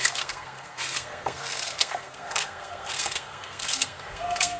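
Kitchen knife slicing through a raw red onion held in the hand: a series of short, faint cuts, roughly one every half second to second.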